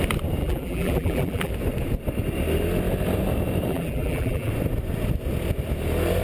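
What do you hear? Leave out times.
Quadro 350D scooter engine pulling uphill under throttle, a steady rush of wind and road noise throughout.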